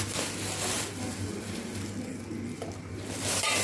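Stirring milk and sugar in a stainless steel saucepan, a faint scraping and swishing with small taps, then one sharp clink of a metal utensil against the pan near the end.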